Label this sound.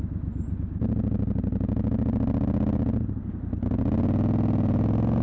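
motorcycle engine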